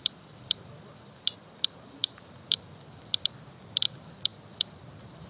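S.E. International Inspector Geiger counter clicking at irregular, random intervals, about three clicks a second, each click one detected radiation count. It is measuring a rainwater sample at roughly 116 to 122 counts per minute, a rate the user takes for excess radiation.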